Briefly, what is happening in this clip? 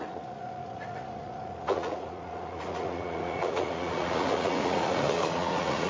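A Japanese level-crossing alarm rings steadily while a single Isumi 300-series diesel railcar runs over the crossing.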